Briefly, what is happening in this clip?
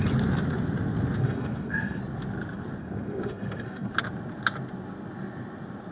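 Car driving slowly on a snow-packed road, heard from inside the cabin.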